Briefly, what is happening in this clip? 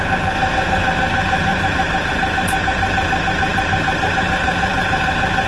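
A forklift engine runs steadily at idle with a steady whine on top, while it holds the lifted transmission pump.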